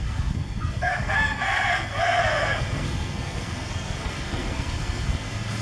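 A rooster crowing once, a drawn-out call of nearly two seconds in several pitched parts, over a steady low rumble.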